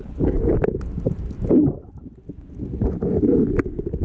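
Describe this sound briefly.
Muffled underwater rumble and sloshing of water heard through a camera's waterproof housing while snorkelling near the surface. The noise is deep, and changes abruptly several times.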